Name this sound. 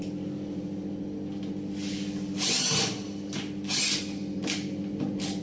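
cordless drill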